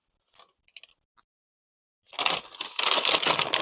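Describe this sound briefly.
Steel washers and a bolt clinking and rattling as they are handled at a sawmill's track wheel. A few scattered clinks, a short lull.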